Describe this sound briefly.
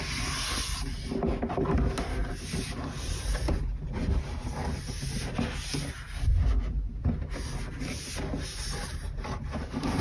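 Cotton-gloved hands rubbing and sliding over a cardboard shoebox, with a few sharp taps and knocks as it is handled and turned.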